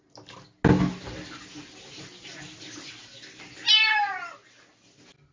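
Water splashing in a plastic basin, then a sudden rush of water into a stainless-steel sink about half a second in that stops abruptly near the end. Partway through the rush a wet kitten gives one loud meow falling in pitch.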